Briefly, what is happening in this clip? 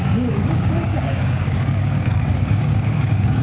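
Massey Ferguson 2805 pulling tractor's diesel engine running steadily without revving, with an indistinct public-address voice over it.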